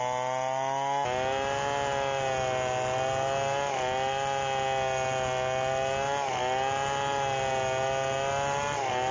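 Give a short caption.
Stihl 070 two-stroke chainsaw running at full throttle while cutting through a large log.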